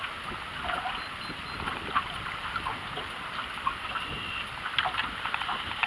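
Wind rumbling on the microphone, with water lapping against an aluminum boat's hull and scattered small ticks and knocks.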